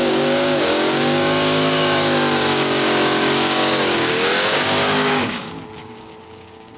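Super Stock Chevy II drag car's V8 at full throttle down the strip, its pitch climbing with a dip at each gear change, about a second in and again about four seconds in. The sound drops away sharply about five and a half seconds in.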